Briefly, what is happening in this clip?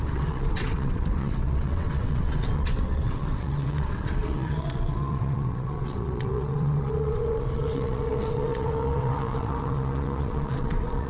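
MAZ-203T70 trolleybus heard from inside the cabin as it pulls away.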